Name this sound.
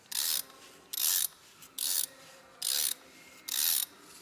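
ratchet wrench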